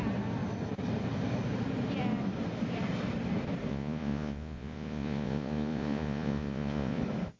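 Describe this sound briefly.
A Class 67 diesel-electric locomotive working hard up a steep bank, a steady low engine drone under load.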